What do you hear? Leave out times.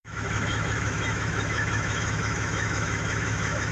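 A vehicle engine idling with a steady low hum, under an even outdoor hiss.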